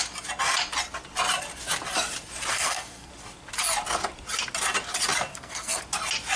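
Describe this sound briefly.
Metal scraper scraping in the gaps between a bench's wooden slats, clearing out old finish, in quick irregular strokes with short pauses.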